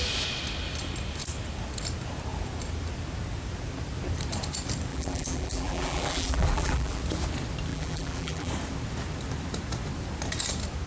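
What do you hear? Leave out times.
Scattered faint clicks and small plastic snaps, a few sharper than the rest, as a keystone Ethernet jack's cap is pressed down over the wires.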